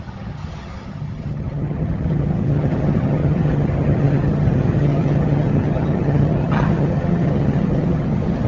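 Wind and waves at first. About two seconds in, a car ferry's engines come up as a steady low drone over churning propeller wash while the ship backs into its berth.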